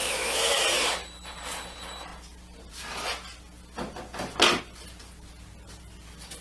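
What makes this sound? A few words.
cordless drill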